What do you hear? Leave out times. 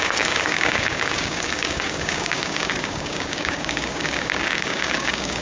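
Steady crackling hiss with many scattered sharp clicks.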